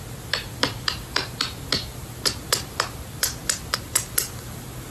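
A small makeup brush tapping into a pressed eyeshadow pan in a compact palette: a string of light, quick clicks, about fourteen in all, in two runs with a short pause between them.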